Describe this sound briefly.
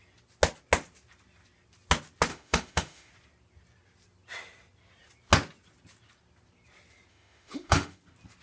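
Punches and kicks landing on a tall standing punching bag: sharp hits, some single and some in quick combinations of two to four.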